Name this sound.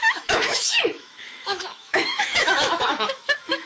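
laughter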